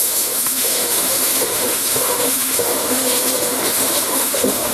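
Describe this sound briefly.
Kitchen tap running into a metal rice cooker pot in a stainless steel sink, as glutinous rice is swished by hand and the rinse water poured off: washing the rice before cooking.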